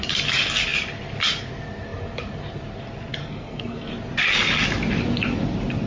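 A metal spoon stirring and scooping through ice and sugar-crushed marian plum in a plastic cup. Short scrapes come first, then a sharp click about one and a half seconds in, a few faint ticks, and a louder scraping stretch at about four and a half seconds.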